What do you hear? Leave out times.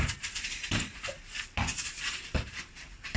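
A football being kicked and trapped over and over in a passing and receiving drill.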